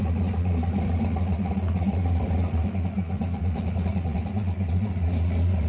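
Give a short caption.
Supercharged V8 of an IROC Camaro, a large blower standing up through the hood, running at a steady idle with a deep drone as the car creeps away.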